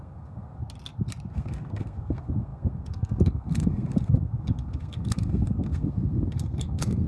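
Cartridges being pressed one at a time into a pistol magazine: a run of quick metallic clicks over a low rumble.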